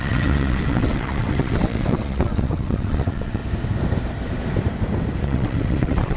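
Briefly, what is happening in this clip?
Wind buffeting the microphone of a moving motorcycle, a Triumph Tiger 800, with its engine running underneath.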